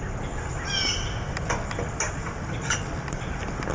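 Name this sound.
animal calls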